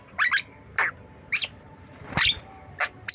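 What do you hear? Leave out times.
Javan myna calling: an irregular string of more than a dozen short, sharp whistled calls, loud and quick.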